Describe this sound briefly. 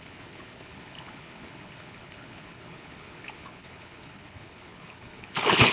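Splashing and sloshing in shallow river water as a cast net is dipped and shaken at the bank, in separate bursts.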